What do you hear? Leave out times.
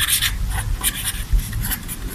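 Felt-tip pen writing on paper: faint, quick scratchy strokes of the tip as words are written.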